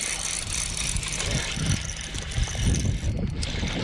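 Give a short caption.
Wind buffeting the microphone.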